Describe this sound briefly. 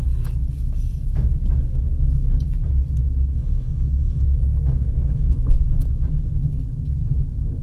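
Passenger train carriage running along the track, heard from inside.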